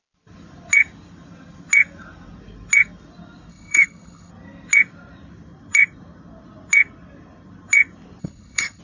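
Metronome ticking at a slow, steady beat of about one click per second (around 60 bpm), nine sharp, evenly matched clicks starting about half a second in.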